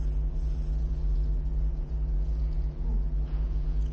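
Loud, steady electrical hum from the sound system: a low drone with a stack of evenly spaced overtones, unchanging throughout.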